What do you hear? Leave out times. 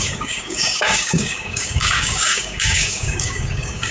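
Sheets of A4 paper rustling and swishing as hands slide and crease a coloured sheet folded around white pages.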